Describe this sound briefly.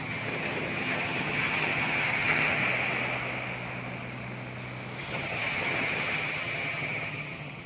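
Small waves breaking and washing up a sandy beach.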